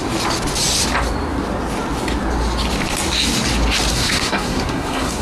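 Paper handling: a sheet rustling and scraping as it is moved into place, in a few short soft bursts, the busiest stretch about two and a half to four seconds in.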